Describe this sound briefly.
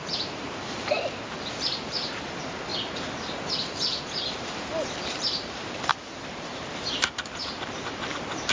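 Small birds chirping in short, high notes, often two or three in quick succession, over steady outdoor hiss, with a few sharp clicks or knocks.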